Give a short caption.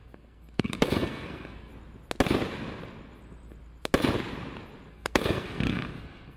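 A 16-shot firework cake that shoots flaming balls, firing its shots one at a time.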